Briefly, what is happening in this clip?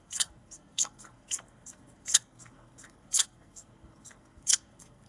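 American red squirrel chewing food held in its forepaws, close to the microphone.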